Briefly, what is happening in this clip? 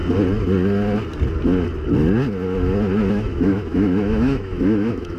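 2009 KTM 125 EXC's two-stroke single-cylinder engine under way, fitted with an aftermarket KTM Racing exhaust.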